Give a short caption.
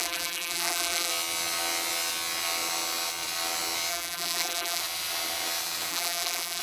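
TIG welding arc running a bead.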